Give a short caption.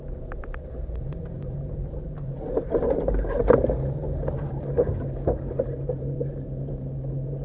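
Jeep engine running steadily at low revs as it crawls over a rocky trail.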